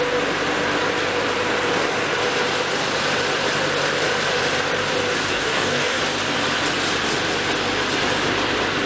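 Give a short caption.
Car wash dryer's large blowers running, blasting air down over a car through a gantry with two round nozzles: a loud, steady rush of air with a constant hum.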